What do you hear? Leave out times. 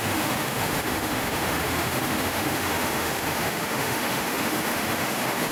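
Heavy tropical rain pouring onto a wet, flooded road, a steady hiss, with the low hum of passing motor scooters at times.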